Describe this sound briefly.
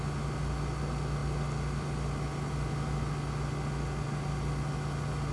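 Steady low electrical hum with an even hiss underneath, unchanging throughout, with no distinct events.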